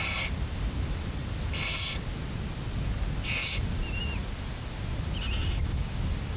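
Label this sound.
barn owl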